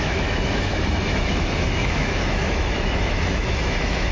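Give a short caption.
Mauritanian iron ore train running, a loud steady noise of the moving train.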